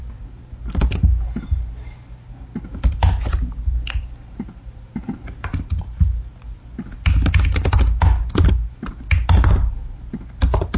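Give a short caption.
Typing on a computer keyboard.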